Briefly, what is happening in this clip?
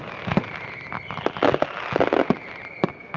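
Fireworks display: aerial shells bursting in quick succession, a dense run of sharp bangs throughout.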